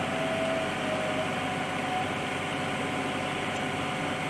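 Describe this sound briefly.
An engine idling steadily with a constant whine over its running.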